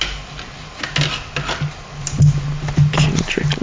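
Computer keyboard typing: irregular light clicks, one louder knock a little past midway, over a low steady hum.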